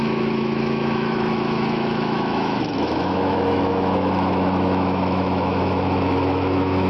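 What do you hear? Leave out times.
John Deere riding lawn tractor's engine running steadily.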